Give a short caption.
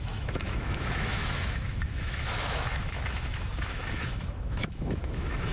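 Wind rushing over a helmet- or body-mounted GoPro Hero8's microphone at skiing speed.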